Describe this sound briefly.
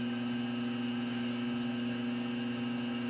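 Electric potter's wheel running with a steady hum as the wheel head spins.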